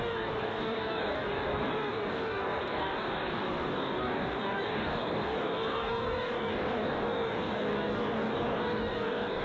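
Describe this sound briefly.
FPV drone's motors and propellers whining steadily, the pitch wavering slightly with throttle, over a constant rush of air noise on the onboard microphone.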